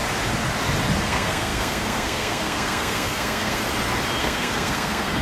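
Vehicle engine running steadily as a low rumble, with wind noise on the microphone.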